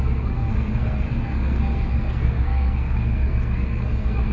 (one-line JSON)
{"title": "漁人碼頭, Kaohsiung City - In the dock", "date": "2014-05-21 18:10:00", "description": "In the dock, china Tourists, Sound from Ferry\nSony PCM D50+ Soundman OKM II", "latitude": "22.62", "longitude": "120.28", "altitude": "3", "timezone": "Asia/Taipei"}